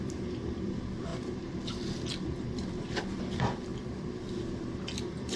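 Mealtime eating noises: chewing and scattered small clicks and crinkles as hands pick at rice and grilled chicken on a plastic table sheet, with one louder click about three and a half seconds in, over a steady low hum.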